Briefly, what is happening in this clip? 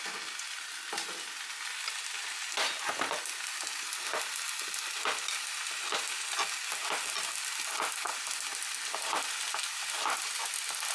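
Kitchen knife slicing a large zucchini on a cutting board.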